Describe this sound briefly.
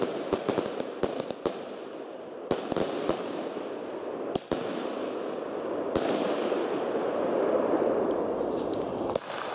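Consumer firework batteries firing whistling comets.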